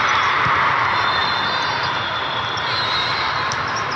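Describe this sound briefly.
Indoor volleyball match court noise in a gymnasium: a steady hubbub of many voices, with short high shoe squeaks and a few sharp ball hits.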